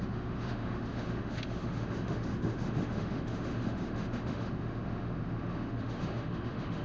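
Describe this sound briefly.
A colouring tool scratching across paper in stretches of repeated strokes that start and stop, over a steady low hum.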